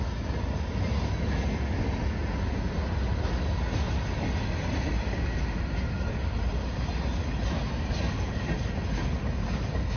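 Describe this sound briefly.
Norfolk Southern freight train cars rolling past close by: a steady, loud low rumble with repeated clicking from the wheels on the rails.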